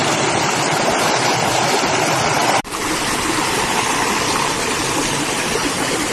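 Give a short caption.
Shallow rocky stream running over and between boulders, a steady rush of water.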